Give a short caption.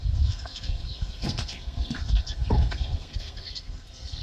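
Birds chirping in a steady, fairly quiet outdoor background, with occasional low rumbles.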